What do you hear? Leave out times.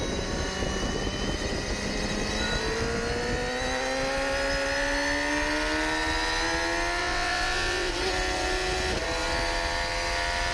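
Kawasaki ZX-10R inline-four sport bike engine at speed on track, heard at the exhaust.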